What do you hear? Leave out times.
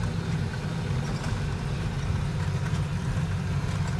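Off-road vehicle's engine running steadily, heard from inside the cab as it climbs a rough, rocky track, with light knocks and rattles from the bumpy ground.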